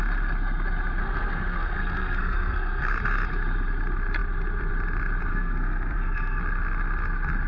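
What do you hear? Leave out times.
Onboard sound of a small youth racing minibike engine.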